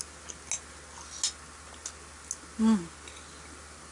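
Sharp clicks of eating utensils against a ceramic bowl, the loudest about half a second in and two lighter ones after it, with a short falling hum from a voice about two and a half seconds in.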